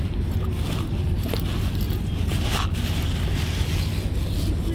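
A grey fabric bag being handled: a sharp click about one and a half seconds in, then a short zip-like rasp about three seconds in. Steady low wind rumble on the microphone underneath.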